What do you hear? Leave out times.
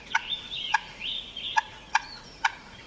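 Hen turkey calling imitated on a turkey call: several runs of rapid, loud yelps.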